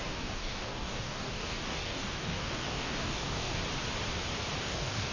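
Large waterfall rushing nearby: a loud, steady, unbroken roar of falling water.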